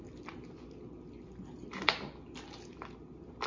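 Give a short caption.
Shredded green papaya and carrot being stirred with a metal spoon in a disposable aluminium foil tray: soft wet squishing, with a few sharp clicks and scrapes of the spoon against the tray.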